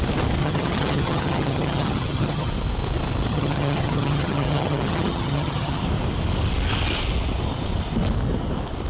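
Heavy wind buffeting the microphone on a moving motorcycle, with the motorcycle's engine running underneath.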